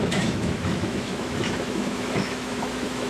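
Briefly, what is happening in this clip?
Menzi Muck spider excavator's diesel engine running under hydraulic load, with rocks knocking and scraping as the bucket moves stones.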